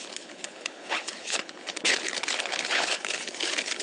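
Plastic zip-lock bag crinkling and rustling as it is handled, in short irregular crackles.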